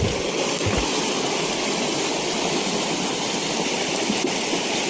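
Steady rush of flowing stream water, with a couple of dull knocks in the first second and a sharp click about four and a half seconds in.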